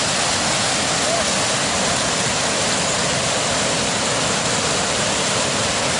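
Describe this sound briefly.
Rushing snowmelt mountain creek cascading over rocks.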